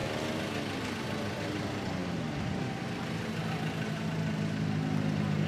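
A motor scooter engine running. Its pitch rises and falls over the first two seconds, then settles into a steady idle, and the sound drops off suddenly near the end.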